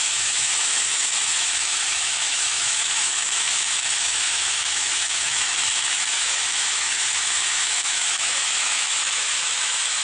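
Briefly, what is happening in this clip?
Cauliflower frying in hot oil in a pan, a steady sizzle, with a few sharp clinks of a cooking utensil against the pan.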